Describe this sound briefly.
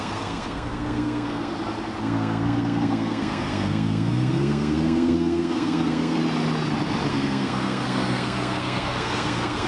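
High-performance car engines running as the cars roll by at low speed, one after another.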